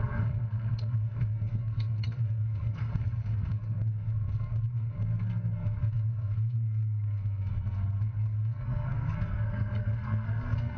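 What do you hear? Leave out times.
Citroën Saxo race car engine heard from inside the cabin, running hard under racing load with the revs rising and falling through gear changes and corners.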